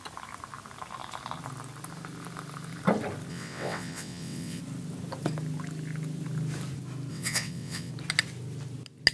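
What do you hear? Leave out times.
Metal pots and kitchen utensils clinking and knocking again and again.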